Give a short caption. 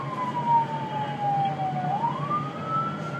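Police patrol car siren in wail mode.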